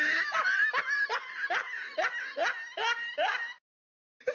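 High-pitched laughter: a held laugh, then a run of short rising giggles about two a second. It cuts off abruptly near the end and starts up again.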